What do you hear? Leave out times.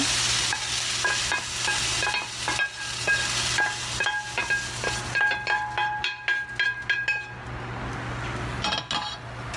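Diced onion and bell peppers sizzling in a nonstick frying pan as they are stirred and scraped out with a wooden spoon into a glass bowl.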